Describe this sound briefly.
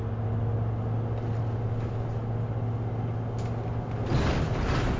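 Volvo B7RLE bus under way, heard from inside the cabin.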